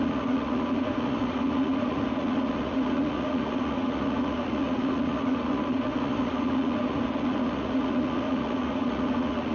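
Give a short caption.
Small lampworking bench torch burning: a steady, unchanging rush of flame noise with a strong low hum.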